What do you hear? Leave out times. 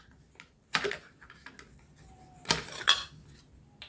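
Plastic toy kitchen pieces and toy cut fruit being handled, set down and fitted into a toy blender: a string of separate clicks and clacks.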